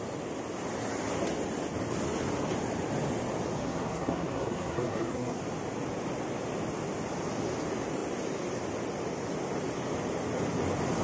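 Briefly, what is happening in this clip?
Sea surf breaking and washing around rocks, a loud, continuous rush that swells and eases as the waves come in.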